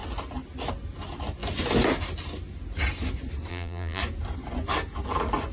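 Scissors cutting through a sheet of paper: faint, scattered snips about once a second, one sharper snip about one and a half seconds in.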